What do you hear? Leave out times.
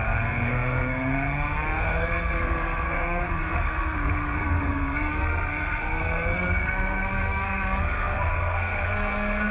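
Onboard TAG two-stroke kart engine racing.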